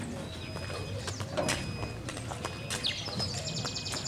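Songbirds singing: short high chirps and a rapid trilled phrase, the longest trill about three seconds in.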